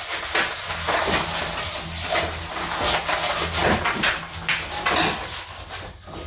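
Adhesive contact paper on a kitchen countertop being rubbed and scraped down by hand and with a small utensil to press it flat so it sticks: irregular scuffing and rustling strokes, the loudest about three-quarters of the way in.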